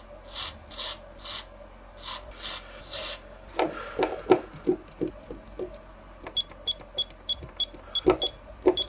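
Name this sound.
spray can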